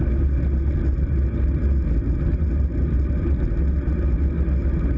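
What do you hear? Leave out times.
Wind buffeting the microphone of a handlebar-mounted GoPro Hero 2 on a moving road bike: a loud, steady low rumble.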